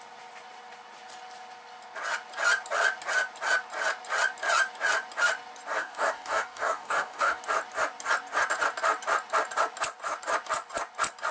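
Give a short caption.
Cast iron can opener part being hand-sanded with sandpaper.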